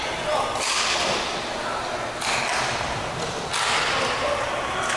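Hockey sticks and puck striking on an inline hockey rink: about four sharp cracks, the loudest near the start and past halfway, each ringing on briefly in a large hall.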